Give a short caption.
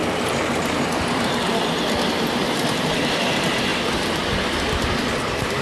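Garden-scale model ICE train running past on the track, its wheels and motors making a steady rolling whir that swells slightly as it passes close by.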